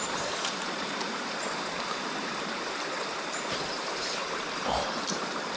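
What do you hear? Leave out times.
A small stream's water running steadily over rocks.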